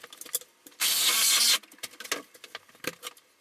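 Reciprocating saw running in one short burst of under a second, cutting into the wall framing, with scattered knocks and clatters of wood before and after.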